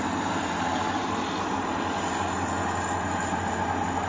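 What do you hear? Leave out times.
World Star mini combine harvester running as it cuts and threshes rice.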